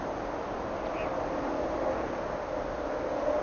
Glorieta, NM, so called USA - GLORIETA summer evening 3